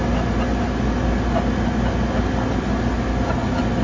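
Steady, low droning of running machinery, even in level throughout.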